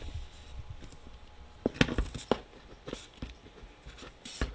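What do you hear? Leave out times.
Irregular clicks, knocks and scrapes of a plastic 15 amp shore power inlet and its cable being worked into a hole in the cargo trailer's wall, over a low rumble.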